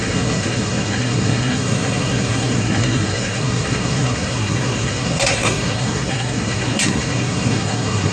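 Steady machine hum with a soft even hiss beneath, from uthappam batter cooking on a cast-iron tawa. Two short metallic clicks come about five and six and a half seconds in.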